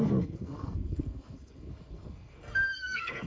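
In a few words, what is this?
horse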